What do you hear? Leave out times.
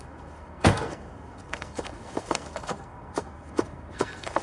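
A front door.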